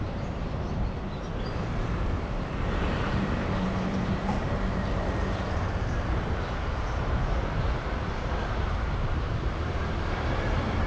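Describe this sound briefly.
Wind and road noise on a handlebar-mounted GoPro during a road bike ride.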